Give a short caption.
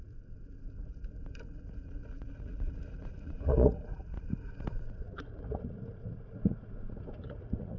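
Water heard through an underwater camera on a spearfishing dive. A low muffled rumble of moving water.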